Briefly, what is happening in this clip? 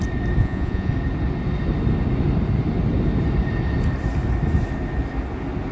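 ICE high-speed train pulling slowly into a station platform.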